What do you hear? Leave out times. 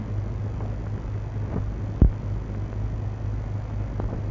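Steady low hum with faint crackles and clicks, the noise of an old 1950s film soundtrack.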